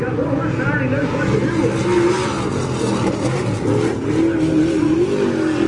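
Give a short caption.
Dirt-track race car engines running around the oval, their pitch rising and falling as the cars accelerate and lift through the turns.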